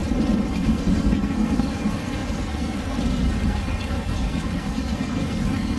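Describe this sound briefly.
Thunderstorm.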